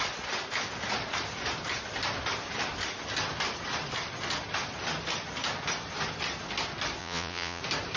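Jacquard loom weaving Banarasi saree silk, running with a steady rapid clacking of about three and a half beats a second, which stops shortly before the end.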